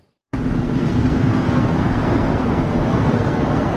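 Steady road-traffic noise, a loud, even rush with a faint low hum, cutting in suddenly about half a second in after a brief silence.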